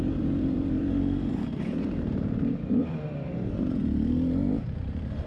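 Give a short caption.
Dirt bike engine running hard while ridden, revving up and down as the throttle opens and closes, with short steady stretches between.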